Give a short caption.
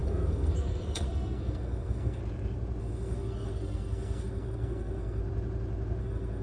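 Side-by-side utility vehicle's engine running with a steady low rumble, heard from inside the cab.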